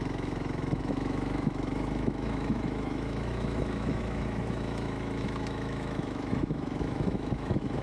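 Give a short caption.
Hero Xpulse 200 4V's single-cylinder engine running at low revs as the motorcycle crawls over a rocky trail. The engine note dips briefly a few times, and there are scattered knocks as the bike rides over stones.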